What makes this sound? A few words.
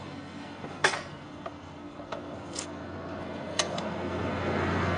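metal tools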